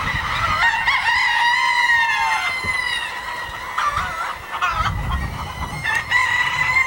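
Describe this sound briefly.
A large flock of hens clucking and calling without pause, many voices overlapping, with louder rising-and-falling calls standing out now and then.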